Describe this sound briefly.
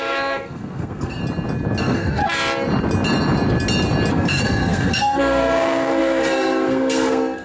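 A diesel locomotive horn sounding a multi-note chord in three blasts, long, short, long, over the low rumble of a moving train.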